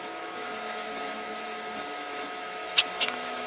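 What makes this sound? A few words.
hum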